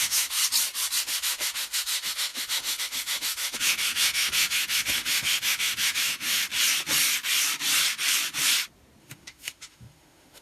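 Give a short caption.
Sandpaper rubbed rapidly back and forth by hand along a wooden axe handle.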